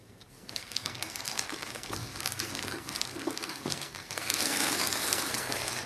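Clear plastic bag crinkling as a boxed record player sealed inside it is handled and lifted. The crackling is loudest about two thirds of the way through and dies away near the end.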